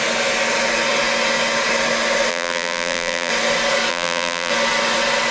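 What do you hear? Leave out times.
Hand-held hair dryer running steadily: a blowing rush with a steady low hum, drying a dog's wet coat.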